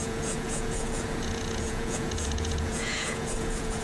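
Pen scratching on paper as a drawing is sketched: runs of short, quick strokes with brief pauses between them, faint, over a low steady hum.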